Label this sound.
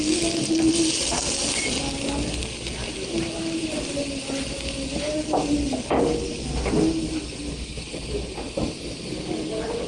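sizzling steak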